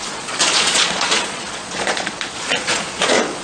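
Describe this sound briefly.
Footsteps crunching and scuffing irregularly on a floor strewn with rubble and debris, with some rustling.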